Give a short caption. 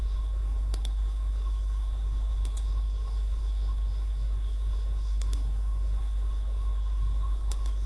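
A few sharp, spread-out clicks from computer use at the desk, about six in all, over a steady low electrical hum with a faint high whine.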